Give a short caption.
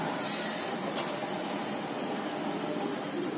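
Steady street noise of passing motorbike traffic and indistinct voices.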